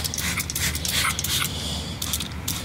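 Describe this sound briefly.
Microfiber towel wiping and scrubbing the leather seats and vinyl door panel inside a car, faint.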